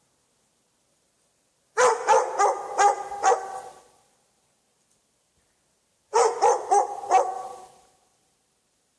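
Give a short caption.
A dog chained outdoors barking in four bursts of three to six sharp barks.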